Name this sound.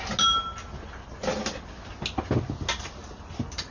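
utensils on pan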